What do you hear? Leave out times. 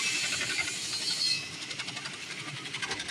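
Electric scroll saw ('Chapaka') with its blade cutting a curved pattern through a wood panel, a rapid, even run of blade strokes with a hissing rasp of the cut.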